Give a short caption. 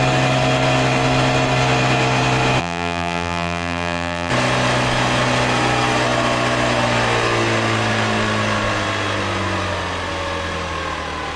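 Custom 48-volt electric motor on a converted 35 hp Evinrude outboard running at speed with a steady hum and whine.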